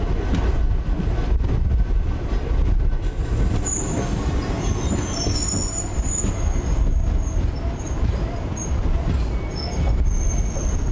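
Passenger train rumbling along the rails, with heavy wind buffeting the microphone at an open coach door. From about three and a half seconds in, high wheel squeals come and go as the train pulls into a station.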